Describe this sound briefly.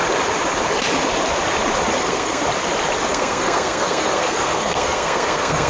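Creek water rushing steadily over a shallow, rippling stretch.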